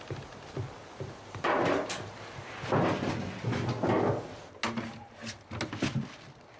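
A scuffle inside a wooden shed: three heavy crashes and thuds about two, three and four seconds in, followed by a quicker run of knocks and clatter.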